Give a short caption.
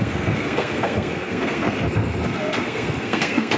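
Passenger train running, heard from an open window: a steady rumble and rush of air, with the clickety-clack of the wheels over the rail joints and scattered sharp clicks.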